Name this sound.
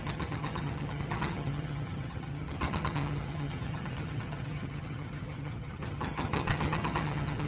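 diesel engine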